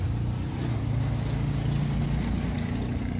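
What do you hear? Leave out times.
Motor vehicle engine running on the move through streets.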